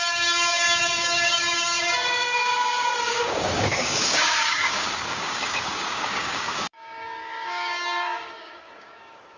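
Indian Railways locomotive horn sounding one long multi-tone blast for about three and a half seconds, followed by the rushing clatter of passenger coaches passing close by. After an abrupt cut, a fainter horn from another locomotive sounds for about a second and a half.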